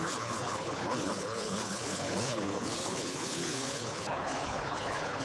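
Several supercross motorcycle engines revving up and down together, their pitches rising and falling over one another, over a steady crowd noise.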